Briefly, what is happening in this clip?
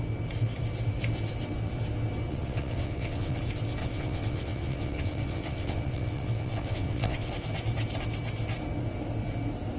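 Hand wire brush scrubbing rust off a car's rear wheel hub face in irregular scratchy strokes, over a steady low hum.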